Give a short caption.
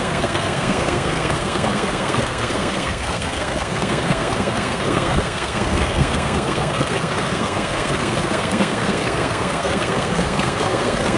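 Shallow stream running fast over pebbles and stones, a steady burbling rush of water.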